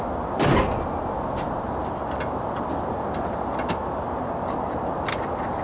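A car door shutting with one loud thump about half a second in, followed by a few faint ticks over a steady background hiss.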